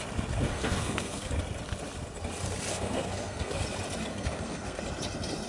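Kubota tractor's diesel engine running steadily while towing a working straw baler, the sound easing slightly as the tractor moves away.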